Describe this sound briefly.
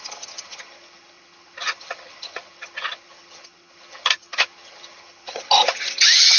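Hitachi angle grinder with a cutoff disc cutting through the protruding steel bolt ends of a pulley clamped in a vise.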